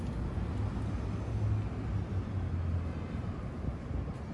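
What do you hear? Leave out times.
Downtown street traffic.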